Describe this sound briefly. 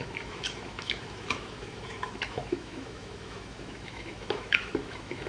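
A person biting meat off a pork rib held in the hands and chewing it, with scattered small wet smacks and clicks of the mouth.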